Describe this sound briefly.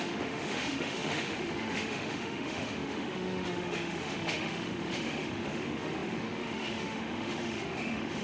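Two passenger trains running side by side on parallel tracks, one overtaking the other: a steady rumble and rattle of coach wheels on the rails.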